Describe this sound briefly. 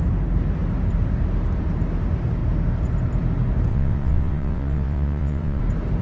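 Steady low rumble of road and engine noise inside a moving car's cabin, cruising along a multi-lane road.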